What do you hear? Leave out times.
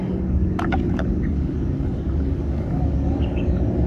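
Outdoor background.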